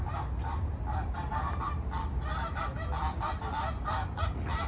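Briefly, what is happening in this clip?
Domestic waterfowl in a zoo pen calling.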